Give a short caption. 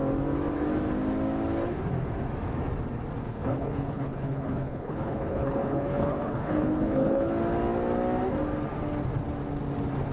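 Ferrari F12berlinetta's V12 with an aftermarket Capristo exhaust, heard from inside the cabin, pulling hard through the gears.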